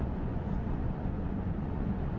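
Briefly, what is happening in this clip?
Steady road noise and engine hum of a car driving at highway speed, heard from inside the cabin.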